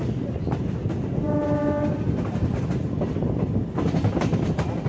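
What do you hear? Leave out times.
Running noise heard from the open doorway of a moving electric suburban train (EMU): wheels clattering over rail joints and points, with a steady rush.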